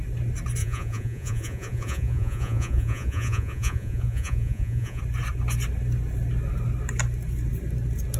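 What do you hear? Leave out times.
Pen writing on planner paper: short scratchy strokes and small ticks.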